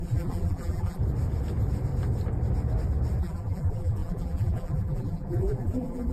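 Nitrile-gloved fingers rubbing on a dog's short fur: a soft, steady scratchy rubbing over a low rumble. It is the stroking of her vulva to stimulate contractions after artificial insemination.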